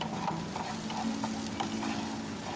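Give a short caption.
Wooden spoon stirring rice and onions in a skillet, giving scattered light clicks and scrapes against the pan.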